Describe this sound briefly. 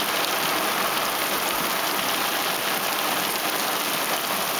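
Heavy thunderstorm rain hissing steadily, heard from inside a car.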